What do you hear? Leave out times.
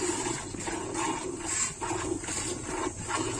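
Cow being milked by hand: repeated short squirts of milk hitting a steel bucket. Insects chirr steadily in the background.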